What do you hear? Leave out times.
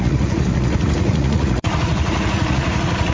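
Engine of a small motorboat running steadily at speed, with the churned wake rushing along the hull.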